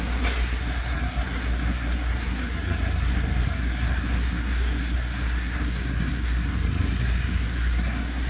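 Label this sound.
ambient noise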